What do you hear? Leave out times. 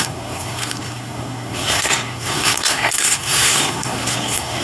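Hands handling fabric and a zipper on a sewing machine table: rustling with scattered small clicks and a few sharp knocks.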